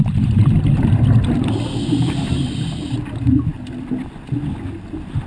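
A diver's exhaled bubbles bubbling and gurgling past the mask for about two seconds, then a steady hiss of air for about a second and a half as the diver breathes in through the regulator, followed by more, weaker bubbling.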